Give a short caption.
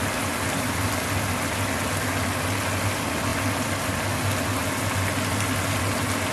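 Tomato sauce with fish simmering in a nonstick frying pan, bubbling and crackling steadily over a steady low hum.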